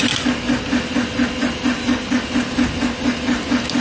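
A plastic one-handed bar clamp being handled and released: a sharp click at the start, a few smaller clicks just after, and a faint click near the end. Under it, a faint steady pulsing machine noise at about five beats a second.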